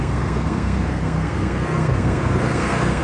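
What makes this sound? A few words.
ambient noise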